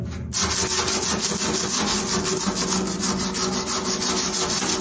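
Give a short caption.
Wire brush scrubbing old tape sealant off the steel gauge fitting of a heating-oil tank.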